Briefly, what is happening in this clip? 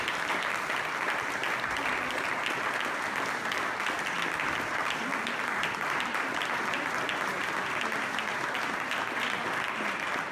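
Audience applauding steadily, a dense patter of many hands clapping, as performers walk on stage.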